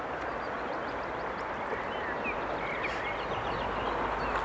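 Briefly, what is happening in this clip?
Woodland ambience: a steady background hiss with faint, short bird calls scattered through it.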